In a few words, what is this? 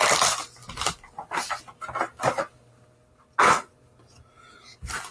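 shrink wrap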